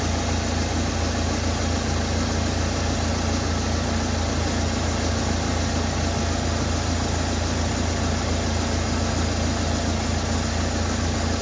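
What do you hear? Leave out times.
A road vehicle's engine idling steadily with a low, even hum.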